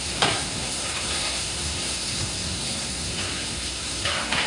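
Steam tank locomotive hissing steadily as steam escapes, with a low drone under it and a few short, sharper sounds over the hiss about half a second in and again near the end.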